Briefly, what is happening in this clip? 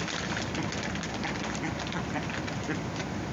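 A flock of American white ibises feeding on the ground: faint, irregular quick clicks and taps from their bills.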